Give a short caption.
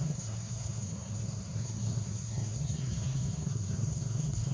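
Steady high-pitched drone of forest insects, such as crickets or cicadas, over a low rumble.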